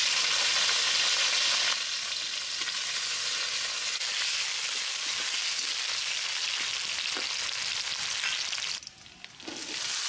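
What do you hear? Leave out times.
Sliced bitter gourd sizzling loudly in hot oil in a steel kadhai.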